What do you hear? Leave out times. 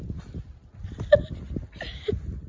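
Soft, irregular thuds and rustling of someone climbing onto a trampoline and bouncing on its mat.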